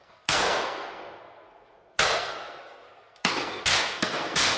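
Shotguns firing at driven pheasants: about six shots, two well spaced, then four in quick succession near the end from more than one gun, each echoing through the woodland.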